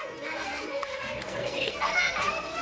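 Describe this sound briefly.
Children's voices during a kabaddi raid: a girl's long chanting call held on one pitch, the raider's cant, with other children shouting and calling around her.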